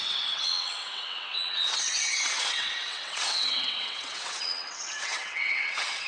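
Forest birds singing and calling: many short whistled notes from several birds, with sharp ticks and clicks scattered among them.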